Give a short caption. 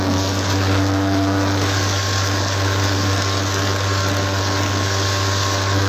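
Electric motor and propeller of a Multiplex FunCub radio-controlled plane, heard on board: a steady whine with many overtones that shifts slightly in pitch a few times as the throttle changes.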